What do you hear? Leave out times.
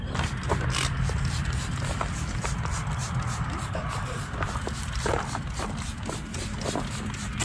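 Microfibre towel rubbing and scrubbing over a car's painted body panels during a waterless wash.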